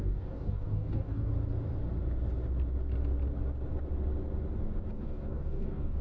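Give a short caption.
Volvo truck's diesel engine heard from inside the cab, running steadily at low road speed with its pitch stepping up and down several times as it drives.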